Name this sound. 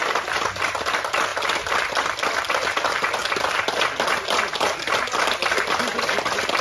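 applause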